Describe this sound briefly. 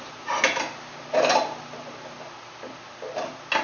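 A few light, irregular clicks and knocks as a small child handles a plastic tornado-in-a-tube toy; the toy's motor is off.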